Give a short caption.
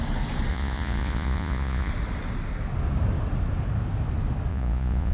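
A car's tyres hissing past on a wet road.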